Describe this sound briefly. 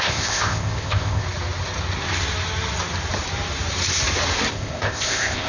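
Dry pine needles and storm debris rustling as gloved hands pull handfuls out of a roof gutter.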